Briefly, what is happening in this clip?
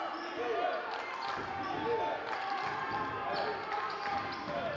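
A basketball being dribbled on a hardwood gym floor during a game, with crowd and player voices echoing in the hall and short sharp knocks scattered throughout.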